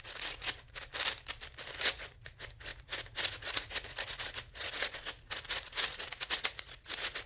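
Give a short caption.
A YJ YuChuang V2 M magnetic 5x5 speed cube being turned quickly by hand: a rapid, continuous run of plastic clicking and clacking as its layers turn. It turns fast and smoothly.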